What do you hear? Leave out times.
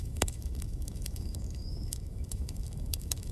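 Wood fire burning in a fireplace: a steady low rumble of flame with scattered sharp crackles and pops, three louder pops.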